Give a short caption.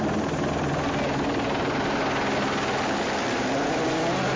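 Rally cars passing at full attack on a gravel stage, engines revving hard and rising and falling in pitch through gear changes, over the noise of tyres on loose gravel. Several passes follow one another, with abrupt changes of sound between them.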